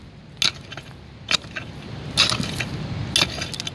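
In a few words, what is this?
hoe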